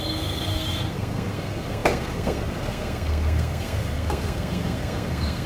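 Low, steady background rumble that swells and fades, with one sharp metallic click about two seconds in and a fainter one just after, as engine parts are handled on the bench.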